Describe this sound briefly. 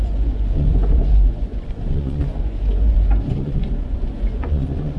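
Inside a car driving on a wet road: a steady low rumble of tyres and road noise, with rain on the windshield.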